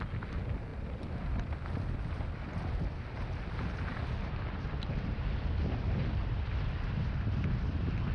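Wind buffeting the microphone of a camera on a mountain bike running down a dirt trail, over a heavy rumble of tyres on the dirt, with scattered small clicks and rattles. It grows a little louder as the run goes on.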